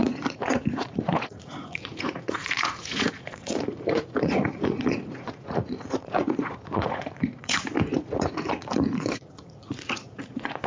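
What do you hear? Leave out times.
A man biting into and chewing a tortilla wrap dipped in cheese sauce, right up against the microphone. The chewing comes as many quick, irregular clicks, with a few louder bites.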